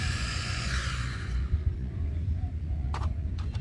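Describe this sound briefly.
Small toy quadcopter's electric propeller motors whining.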